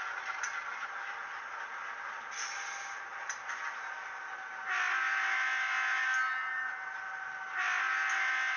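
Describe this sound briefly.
ESU LokSound decoder playing its GE 7FDL-16 diesel sound file (late exhaust) through a small speaker in an N scale Atlas Dash 8 model: the diesel engine sound runs steadily, loud for such a small speaker.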